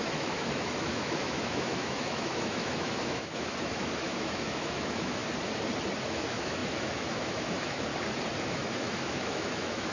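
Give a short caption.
Rocky mountain stream rushing over stones and small cascades: a steady, even rush of water.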